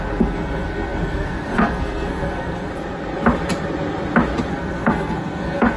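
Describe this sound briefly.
Chef's knife cutting through soft avocado and knocking on a plastic cutting board as the avocado is sliced and diced.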